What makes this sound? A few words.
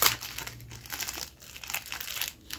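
plastic wrapper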